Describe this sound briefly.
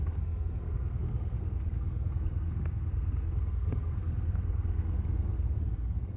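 Steady low motor rumble with a few faint footsteps on pavers.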